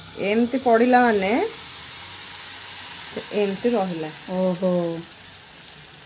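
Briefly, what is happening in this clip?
Pancake batter sizzling in hot melted butter in a nonstick frying pan: a steady high hiss. A voice speaks a few short phrases over it.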